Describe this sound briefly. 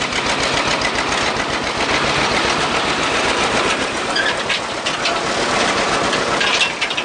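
A 1953 John Deere 70's two-cylinder engine running with an even, rapid beat.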